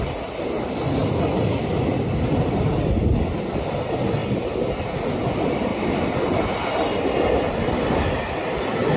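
JR Freight container train passing close by: a steady rumble of the container wagons rolling over the rails, with one sharp knock about three and a half seconds in.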